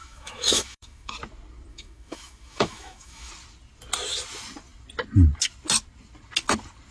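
Eating at a table: a metal spoon clicking against ceramic bowls, a scattering of sharp clicks with a few soft rustles between and one low thud about halfway through.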